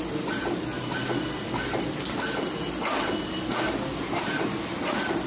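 Brother MFC-J430W inkjet printer printing a check page after a printhead cleaning: a steady mechanical whir with light regular ticks, then from about halfway louder strokes about every two-thirds of a second.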